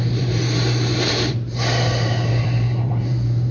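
A close, noisy breath, a long sniff in and then a breath out with a short break between, over a steady low hum.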